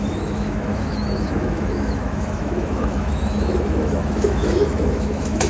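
Domestic pigeons cooing steadily from a rooftop loft, over a steady low background hum, with a few faint high chirps in the first couple of seconds.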